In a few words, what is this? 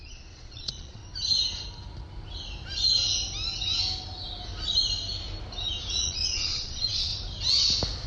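birds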